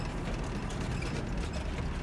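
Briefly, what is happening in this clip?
Four-wheel-drive running along a rough dirt track, heard from inside the cab: a steady low engine and tyre rumble with frequent knocks and rattles from the bumps.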